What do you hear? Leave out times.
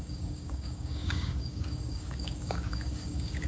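Shih Tzu licking and chewing moist food from a hand: soft, irregular mouth clicks and smacks, over a low steady rumble.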